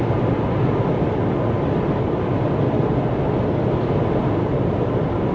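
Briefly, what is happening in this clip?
Steady road noise of a car cruising on a motorway, heard from inside the cabin: an even hum of tyres and engine with no distinct events.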